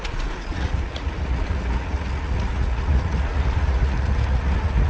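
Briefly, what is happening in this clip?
Wind buffeting the microphone of a chest-mounted action camera while a mountain bike is ridden, a heavy rumbling with occasional short knocks from the bike.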